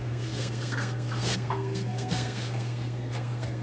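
A small dog eating from a food bowl: a few faint crunches and clicks over a steady low hum.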